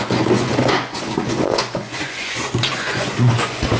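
A cardboard box and its paper packing being handled and rustled, with irregular crinkles and light knocks over a low steady hum.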